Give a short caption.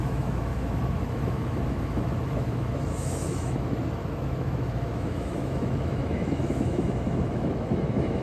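MBTA Commuter Rail passenger train rolling past at track speed, its coach wheels clicking over rail joints.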